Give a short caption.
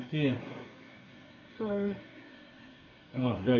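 Steady electrical mains hum.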